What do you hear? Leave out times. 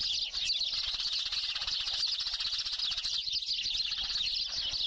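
Many Eurasian tree sparrows chirping at once in a dense, overlapping chatter.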